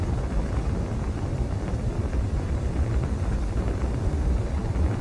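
Sound-designed low rumble standing for a spacecraft's atmospheric entry heard from far off: a steady, deep rumble with a faint airy hiss and no distinct events.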